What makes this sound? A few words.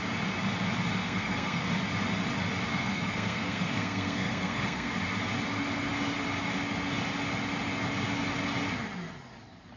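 blender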